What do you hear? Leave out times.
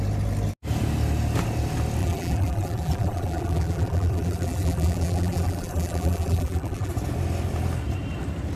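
Auto-rickshaw engine running as it drives through traffic, a steady low hum with road noise, heard from inside the open cab.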